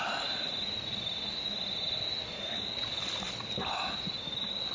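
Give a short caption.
Crickets chirping in a steady, evenly pulsing high trill, with a couple of faint knocks and rustles.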